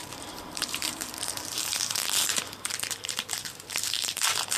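Plastic wrapper of a large lollipop crinkling and crackling in irregular bursts as it is bitten and pulled at in the struggle to tear it open, the busiest stretches about two seconds in and near the end.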